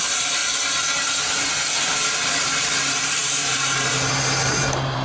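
Steam hissing steadily from an Andrew Barclay saddle-tank steam locomotive, its high hiss falling away about five seconds in. A low steady hum joins about halfway through.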